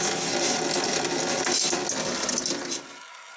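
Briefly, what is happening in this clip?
Engine coolant draining from the radiator drain cock into a catch pan.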